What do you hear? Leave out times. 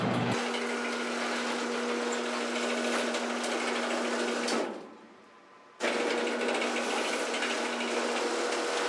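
Genie H4000A half-horsepower screw-drive garage door opener running a test cycle on its newly replaced carriage.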